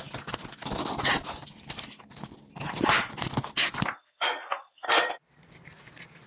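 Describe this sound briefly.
Rustling and scraping handling sounds from gloved hands working a pile of powder on plastic sheeting, with many scattered clicks and taps.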